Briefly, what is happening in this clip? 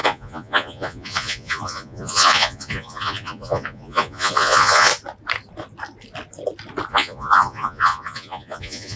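Close-miked eating sounds: sharp, irregular crunching bites and chewing of raw leafy greens with curried rice.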